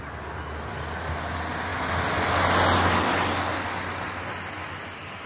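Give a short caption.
Road traffic.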